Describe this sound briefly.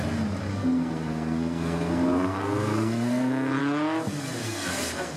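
An off-road side-by-side buggy's engine revving under load as it crawls over obstacles.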